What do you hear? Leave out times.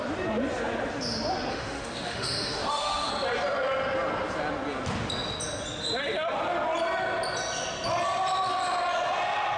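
Basketball bouncing on an indoor court during play, with players' indistinct shouts and calls echoing in a large gym.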